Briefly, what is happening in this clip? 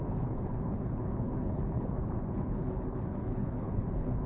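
Porsche Taycan Turbo S, an electric car, driving on a wet road: a steady low rumble of tyres and road noise, with no engine sound.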